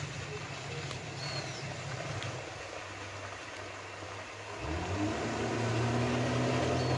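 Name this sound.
outboard motor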